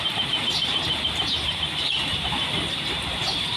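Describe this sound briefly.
Birds chirping.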